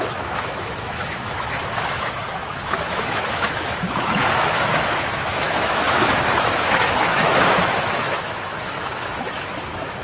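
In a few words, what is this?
water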